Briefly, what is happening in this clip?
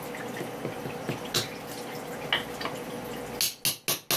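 Kitchen work at a wooden cutting board: scattered knocks and taps.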